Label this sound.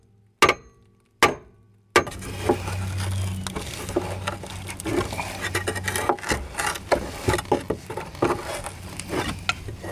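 hammer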